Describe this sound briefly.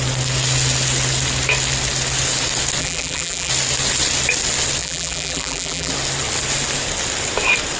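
Chopped vegetables and peppers sizzling steadily in oil in a wide black pan over a wood fire.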